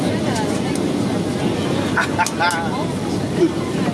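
Steady low cabin rumble of a Boeing 737-800 on descent, from its CFM56-7B engines and the airflow, heard from a window seat beside the wing. There are faint voices in the middle and a short louder sound near the end.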